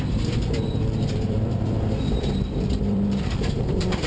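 Subaru WRX STI rally car's turbocharged flat-four engine, heard loudly from inside the cabin along with gravel and tyre noise, running at speed on a dirt road. The driver then comes off the throttle and brakes, and the engine note changes about two and a half seconds in.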